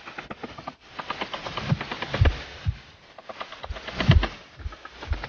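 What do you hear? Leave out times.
Hammer tapping and driving nails into wooden formwork battens: a quick run of light taps broken by a few heavier blows.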